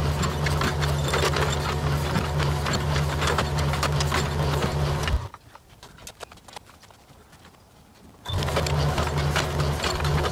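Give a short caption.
Yanmar mini excavator's diesel engine running steadily while its bucket clanks and scrapes through rocky soil, with many sharp knocks.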